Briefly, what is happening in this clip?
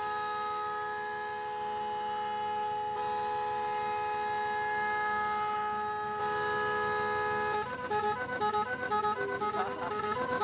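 Multi-tone horn of an odong-odong tourist mini-train, sounding a long steady chord of several notes.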